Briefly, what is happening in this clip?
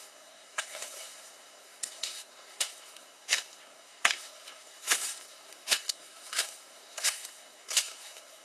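Wood being chopped with a hand tool.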